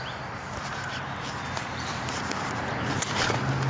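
Handling and rustling noise as a hand-held camera is turned around, growing louder, with a few sharp clicks about three and a half seconds in, over a steady rush of creek water.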